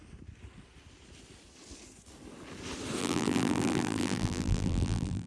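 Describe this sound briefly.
Snowboard edges scraping over packed snow, with wind buffeting the microphone.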